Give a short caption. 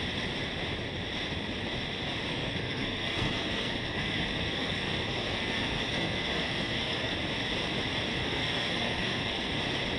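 Wind rushing over an action camera's microphone while riding at road speed.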